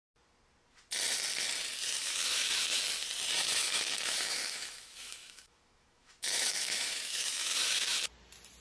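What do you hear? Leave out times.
Smoking-hot cooking oil ladled over a heap of shredded green onions on steamed rockfish, hissing and crackling loudly.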